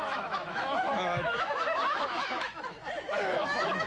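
Studio audience laughing, many voices at once, easing briefly about three seconds in.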